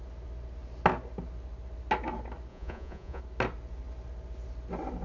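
Metal balisong knives being handled and set down on a wooden tabletop: three sharp knocks about a second apart, the first the loudest, with a few lighter ticks between.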